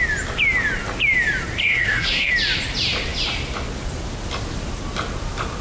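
A bird calling: a series of whistled notes, each sliding down in pitch, about two a second for some four seconds, the last few harsher. Faint scattered clicks.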